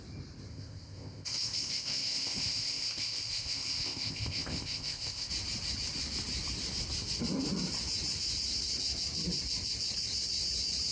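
Insects shrilling in chorus: a steady, high-pitched buzzing trill with a fast even pulse. It starts suddenly about a second in and cuts off suddenly near the end.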